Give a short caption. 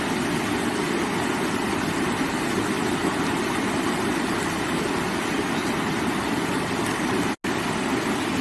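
Shallow river rushing over rocks and stones: a steady, even rush of flowing water.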